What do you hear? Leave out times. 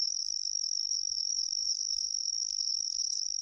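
Continuous high-pitched insect chorus: a steady, unbroken shrill trill that does not change in pitch or level.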